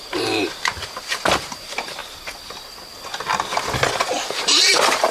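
Piglets trussed in a rope net squealing as they are handled: a short squeal about half a second in and a loud, harsh squeal about four and a half seconds in, with knocks and scuffling between.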